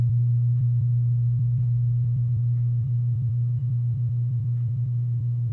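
A steady low hum, unchanging, with a few faint knocks from handling plastic parts.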